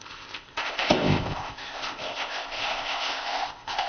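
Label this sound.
staple gun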